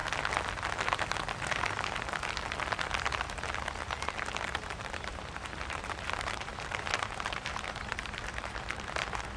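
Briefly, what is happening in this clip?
Steady rain, a dense patter of drops at an even level, with no thunder heard.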